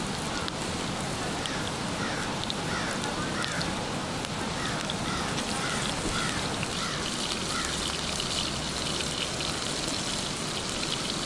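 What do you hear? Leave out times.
Seasoned redfish fillets frying in oil in a cast iron skillet: a steady sizzle full of fine crackles, with the wood fire beneath the pan crackling along.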